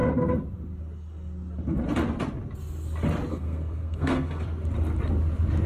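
Caterpillar tracked excavator's diesel engine running with a steady low drone while its bucket teeth scrape and crack up old asphalt paving, with several sharp knocks and scrapes as the slabs break.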